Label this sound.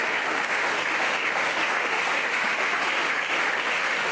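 audience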